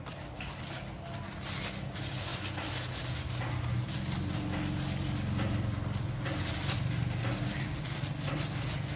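Thin disposable plastic food-prep gloves crinkling and rustling as they are pulled onto the hands, over a steady low background hum.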